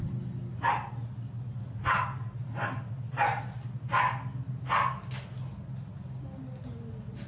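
A run of about seven short animal calls, each under half a second and coming roughly every half second to a second, over a steady low hum.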